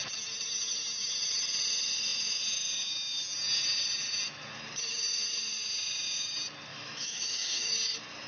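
A rotary tool spins up with a rising whine, then the side of its cut-off wheel grinds the steel stub left by the cut-off trigger guard flush with the receiver. The grinding is loud and high-pitched and breaks off briefly about four times as the wheel is lifted from the metal, while the motor keeps spinning.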